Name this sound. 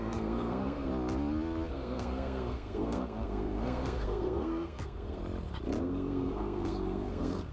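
dirt bike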